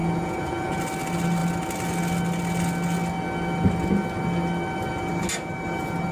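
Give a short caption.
Steady machinery hum with several constant whining tones and a low hum that comes and goes, broken by a few sharp clicks.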